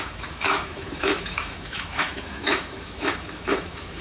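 A person chewing food close to the microphone: faint, crisp chewing sounds, about two or three a second.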